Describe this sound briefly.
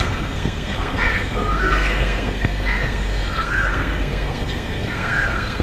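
Crows cawing faintly.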